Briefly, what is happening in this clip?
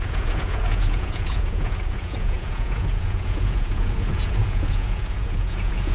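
Car interior noise while driving through heavy rain: a steady low rumble of the car on the road, with scattered ticks of raindrops hitting the windscreen and roof.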